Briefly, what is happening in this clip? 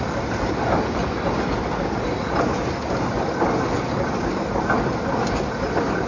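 Steam traction engine running as it travels, with a steady mechanical clatter from its engine, gearing and steel lugged wheels.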